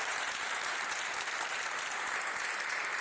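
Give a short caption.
Audience applauding steadily.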